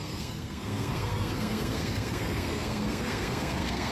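Road traffic noise: a steady rush of vehicles on a busy street, a little louder from about a second in.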